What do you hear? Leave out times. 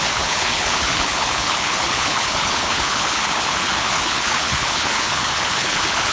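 Garden waterfall, a wide curtain of water falling over a rock ledge into a pond: a steady, even rush of splashing water.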